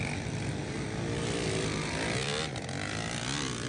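Several small pit bike engines revving hard on a motocross track, ridden wide open, their pitch rising and falling with the throttle.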